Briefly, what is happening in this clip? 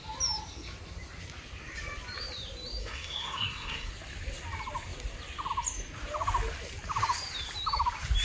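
Outdoor ambience of birds chirping.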